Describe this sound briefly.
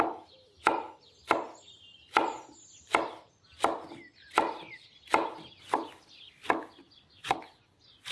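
Chef's knife chopping bell peppers and a red chili on a wooden cutting board.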